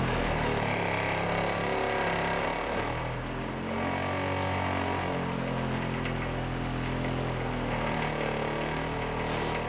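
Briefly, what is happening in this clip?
Liebherr 946 excavator's diesel engine running hard, its note rising and falling with the load.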